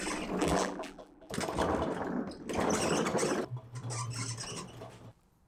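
An old refrigerator being pushed and walked across concrete, its metal cabinet and loose parts rattling and scraping in two long stretches. A short low hum follows near the end.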